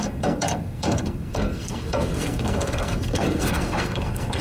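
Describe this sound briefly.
Screwdriver driving a mounting screw into a hard drive through the steel drive cage of a computer case.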